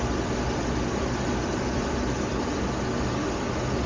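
Steady, even hiss of room tone with no distinct sounds standing out.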